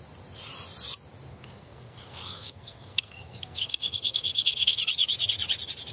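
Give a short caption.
An Opinel knife's dulled steel blade stroked along a Lansky ceramic pocket hone to bring back its edge, making a dry, hissing scrape with each pass.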